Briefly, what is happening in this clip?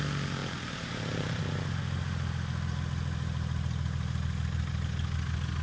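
Cessna light aircraft's piston engine and propeller running on the ground.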